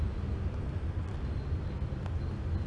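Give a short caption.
Freight train rolling by, a steady low rumble.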